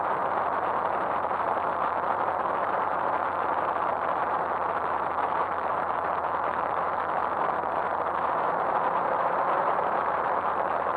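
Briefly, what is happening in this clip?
Steady whirring rush of a drone's motors and propellers, picked up by its own onboard camera while hovering, with a faint steady hum beneath.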